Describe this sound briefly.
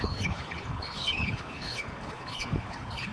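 A flock of gulls calling, many short overlapping calls throughout.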